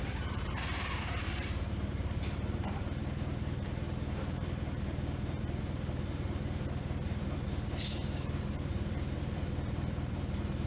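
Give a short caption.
Forklift engine running steadily while the forks lift and carry a long steel lift ramp, with a few sharp knocks and short bursts of hiss along the way.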